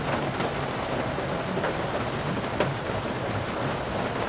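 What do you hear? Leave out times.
Steady rain falling, an even hiss with scattered sharper drops ticking nearby.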